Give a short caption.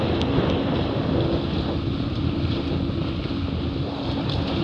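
Hobie 20 catamaran sailing fast: water rushing and spraying off the hulls, mixed with heavy wind noise on the microphone. A steady low hum runs underneath.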